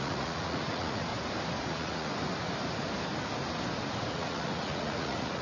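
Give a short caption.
Steady rush of a waterfall, an even hiss without breaks or changes.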